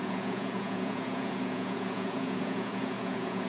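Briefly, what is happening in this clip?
A bench-mounted lampworking torch burning with a steady hiss, over a constant low hum.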